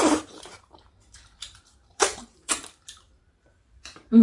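Close-miked eating of a seafood boil: a run of sharp cracks and crunches, the loudest at the start and two more a little after the two-second mark. Near the end comes a short hummed 'mm'.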